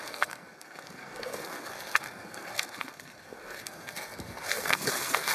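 Fast, shallow river water rushing, with a hooked fish splashing at the surface as it is played close in. The splashing grows louder about four and a half seconds in as the fish thrashes near the surface.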